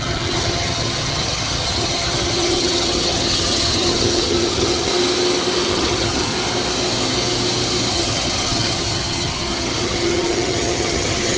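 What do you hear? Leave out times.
Atlas Copco GA15 20 hp electric rotary screw air compressor starting up and running steadily, with a steady hum.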